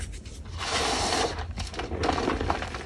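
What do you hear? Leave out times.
A hand crushing and squeezing a soft, powdery block of dyed, reformed gym chalk, which crunches and crumbles apart. The crackles come unevenly throughout.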